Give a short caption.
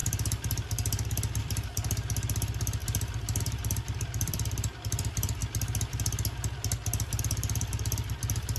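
1968 Kawasaki W1S 650 parallel-twin motorcycle engine, just fired up after two weeks standing.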